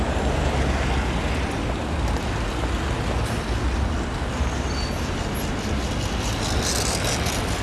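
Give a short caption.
City street traffic: a steady low rumble of cars and trucks running along a wide boulevard.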